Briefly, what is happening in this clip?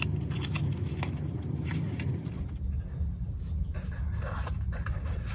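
Light scrapes, rubs and scattered small clicks of hand work on a small model, with a faint low hum behind.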